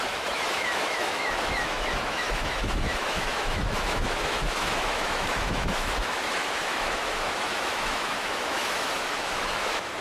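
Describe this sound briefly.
Rough sea surging and breaking against a stone sea wall and rocky shore.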